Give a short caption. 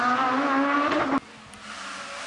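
Renault Clio S1600 rally car's high-revving 1.6-litre four-cylinder engine, its pitch climbing and dropping through gear changes and lifts as it takes bends at speed. The sound cuts abruptly several times between passes.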